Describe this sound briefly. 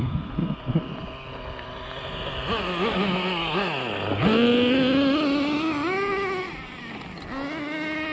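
Traxxas Slash RC truck's motor revving up and down over and over as it accelerates, slows and turns, with tyre noise on gravel.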